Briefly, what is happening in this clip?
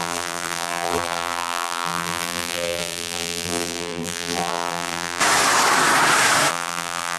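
Torchmate CNC plasma cutter's arc cutting steel plate.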